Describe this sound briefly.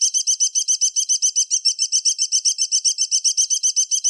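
Looped recording of an eagle's call used as songbird tutoring (masteran) audio.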